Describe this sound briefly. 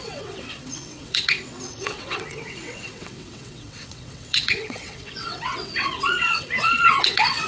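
Eight-week-old puppies whining and yipping in short, high, wavering cries.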